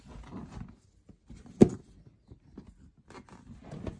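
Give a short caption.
Stiff coated-canvas duffle bag being handled: irregular rubbing, crumpling and rustling of the canvas and leather, with a few sharp knocks.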